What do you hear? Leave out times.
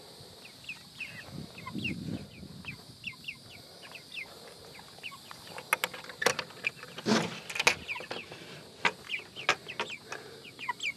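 Cornish Cross broiler chickens clucking and peeping in short calls.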